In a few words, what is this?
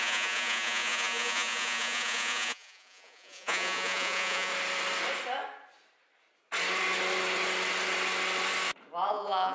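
hand blender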